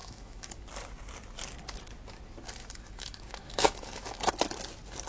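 Trading cards being handled and sorted: faint rustling and light crinkling, with a few sharper snaps a little over three and a half seconds in and around four and a half seconds in.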